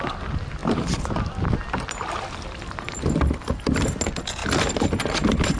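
Irregular knocks, clicks and rattles against a plastic kayak, with some splashing, as a hooked fish is brought to the boat; the knocks come thicker over the last few seconds.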